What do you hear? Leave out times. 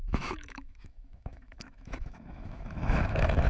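A camera being dipped into lake water: knocks and scrapes of handling.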